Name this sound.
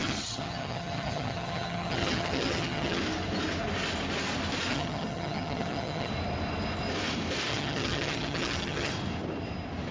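freight train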